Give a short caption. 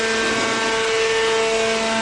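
Hydraulic cardboard baler running.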